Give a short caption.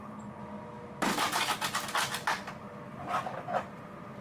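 Metal scroll-compressor parts clattering as they are handled.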